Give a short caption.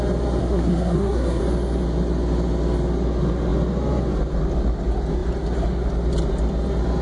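Mini excavator's diesel engine running steadily under load, heard from the operator's seat, with a hydraulic tone that swells and fades as the machine swings and works the loader bucket.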